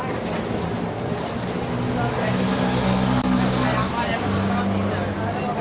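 City avenue traffic: a large motor vehicle's engine running low and steady, growing loudest about halfway through, under the talk of passing pedestrians.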